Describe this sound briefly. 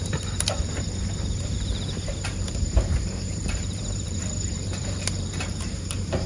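Wood fire burning in a YOLER stainless-steel fire pit.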